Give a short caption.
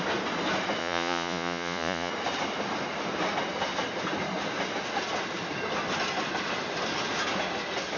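Freight train's hopper wagons rolling past close by: a steady rumble with the wheels clicking over the rail joints.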